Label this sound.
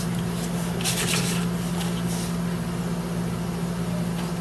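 foam handling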